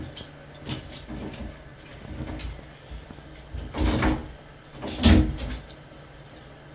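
A cat scuffling on the top rail and panels of a shower cabin as it spins after its tail: light taps and scrapes, then two louder scuffles about four and five seconds in.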